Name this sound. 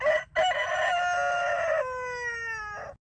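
rooster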